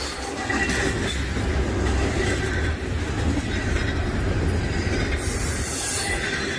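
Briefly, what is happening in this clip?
Doublestack container train's well cars rolling past close by: a steady rumble of steel wheels on rail.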